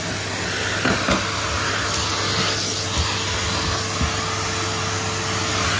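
Vacuum cleaner running with a steady hiss and hum. Two sharp clicks come about a second in, and a few lighter knocks follow later.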